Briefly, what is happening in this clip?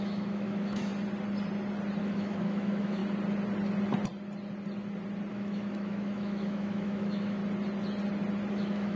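Steady low machine hum.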